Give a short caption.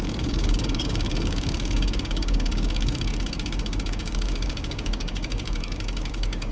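Mountain bike coasting on asphalt: Continental Race King tyres humming on the road.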